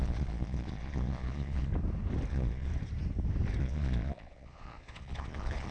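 Wind rushing over a helmet-camera microphone with tyres and bike rattling over dirt and rock as a mountain bike descends at speed. The loud rush drops suddenly about four seconds in, leaving a quieter clatter of the bike over rougher ground.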